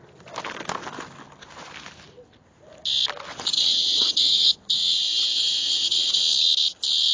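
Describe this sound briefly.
Cicada giving its loud, harsh distress buzz while a puppy noses at it in the grass.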